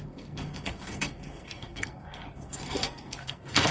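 Rustling and small scattered clicks of a hand-held phone being moved about, with a louder cluster of clicks near the end.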